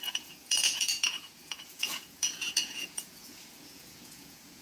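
A utensil clinking against a glass pickle jar while pickles are fished out. The sharp, ringing clinks come in several quick clusters and stop a little after three seconds in.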